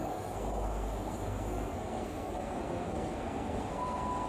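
GWR Class 43 HST power car's MTU V16 diesel engine running with a steady low rumble as the train draws slowly into the platform. About four seconds in, the first note of a station public-address chime sounds, a single steady tone.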